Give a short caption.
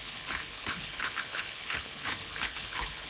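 Sliced onions and bell peppers frying in bacon fat in a skillet on low heat: a steady gentle sizzle with scattered small crackles and pops.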